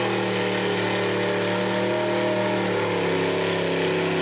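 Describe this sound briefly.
Lifted mud truck's engine revving up and down in slow waves as the truck churns through a mud pit.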